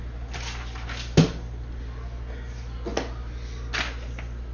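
Objects being rummaged through on a desk: a few sharp knocks and thuds, the loudest about a second in, with scraping and rustling between them, over a steady low hum.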